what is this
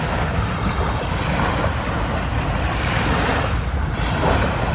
Sound effects > Natural elements and explosions
Ocean Surf on Beach on Martha's Vineyard
Ocean surf hitting one of the beaches on Martha's Vineyard; one of the beaches that served as a filming location for the 1975 film "Jaws".